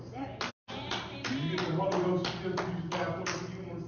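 Hands clapping in a steady rhythm, about three claps a second for some three seconds, over a man's voice. The sound cuts out completely for a moment just before the clapping starts.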